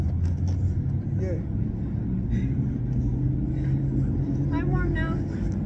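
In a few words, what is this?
boxing gloves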